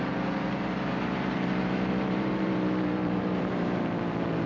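Top 80 paramotor engine running under power in flight, driving its 140 propeller. Its pitch rises slightly and eases back.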